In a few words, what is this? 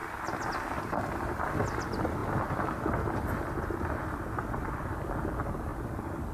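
boom and crackle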